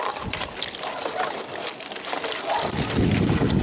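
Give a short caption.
Water poured from a galvanized metal bucket into the neck of a large plastic water bottle.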